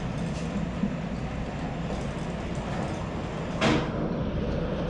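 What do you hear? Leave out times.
Steady low rumble inside an indoor ice rink.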